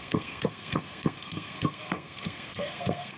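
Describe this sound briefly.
Wooden pestle pounding garlic and chilies in a mortar.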